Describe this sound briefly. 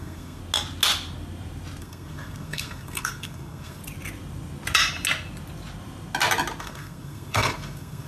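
Kitchenware being handled.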